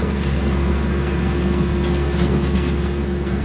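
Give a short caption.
Mini excavator's diesel engine running steadily at a working hum, with a few sharp clinks of metal tools on stony soil as the trench is dug.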